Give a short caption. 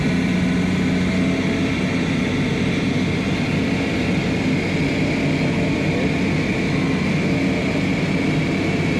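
Tracked excavator's diesel engine running loud and close.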